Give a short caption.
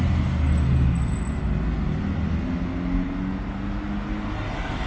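City street traffic with idling and passing engines.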